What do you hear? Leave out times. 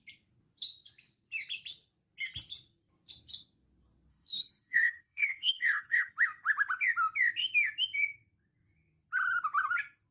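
White-rumped shama singing: a scatter of short, sharp high notes.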